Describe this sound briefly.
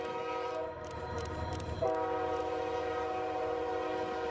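Norfolk Southern diesel freight locomotive sounding its horn in three blasts over the running engine.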